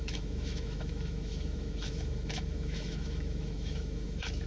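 Steady low hum inside a car's cabin, with a few soft clicks, the sharpest near the end.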